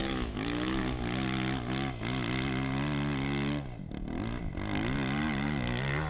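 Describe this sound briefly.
Dirt bike engine revving hard on a steep hill climb, its pitch rising and falling again and again with the throttle.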